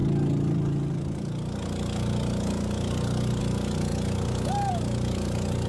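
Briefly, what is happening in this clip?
Boat engine running steadily under way.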